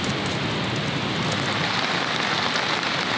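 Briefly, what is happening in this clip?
Heavy rain falling steadily on a camp tarp and tent shelter, a dense, unbroken hiss of drops.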